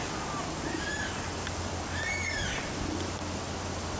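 Yellow-tailed black cockatoo giving two short, arched, wavering calls, about a second in and again midway. Two sharp clicks come in between.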